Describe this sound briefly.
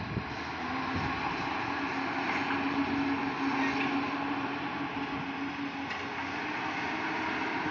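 Komatsu PC200 hydraulic excavator's diesel engine running steadily under work.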